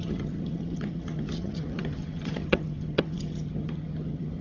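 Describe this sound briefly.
Boat motor running with a steady low hum.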